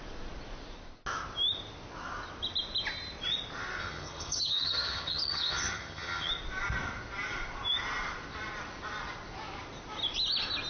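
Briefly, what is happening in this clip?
Rooks cawing, harsh calls repeated at intervals.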